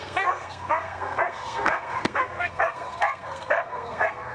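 German Shepherd barking over and over in short, high-pitched barks, about three a second, while worked up during protection work on a decoy's bite sleeve.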